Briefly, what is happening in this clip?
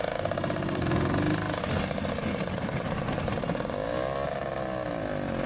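Motor scooter engines running.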